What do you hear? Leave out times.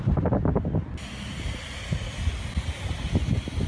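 Wind buffeting an outdoor microphone.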